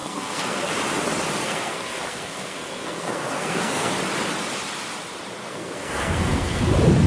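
Rushing noise of surf and wind, swelling and fading every two to three seconds. A deeper low rumble comes in about five and a half seconds in and is loudest near the end.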